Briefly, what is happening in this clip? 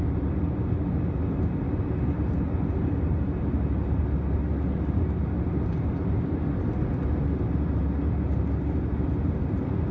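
Steady cabin noise of a jet airliner climbing out after takeoff, heard inside the cabin over the wing: an even, deep rumble of the engines at climb power and the air rushing past the fuselage.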